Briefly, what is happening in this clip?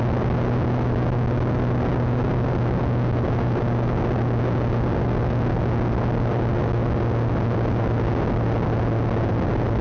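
Suzuki GSX-R 1100's inline-four engine droning steadily at cruising speed, heard from the rider's head with loud wind rush over the microphone.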